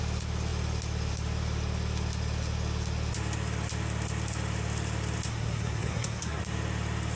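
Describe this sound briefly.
Stick welding on steel: the arc crackles and sizzles as a vertical weld bead is run.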